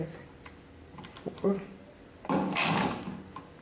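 Setting levers on the pinwheels of a 1920s Rapid pinwheel calculator being moved with a finger, clicking through their detents as a number is entered. A louder, noisier stroke comes about two and a half seconds in.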